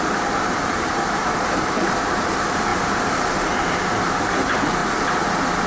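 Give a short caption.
Running noise of a Mugunghwa passenger train heard from inside its last coach.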